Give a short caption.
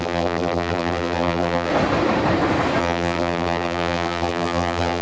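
Freight train cars rolling past, a steady, continuous noise of steel wheels running over the rails.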